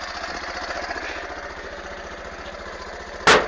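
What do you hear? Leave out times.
Kawasaki KLF300 ATV's single-cylinder four-stroke engine running as it drives.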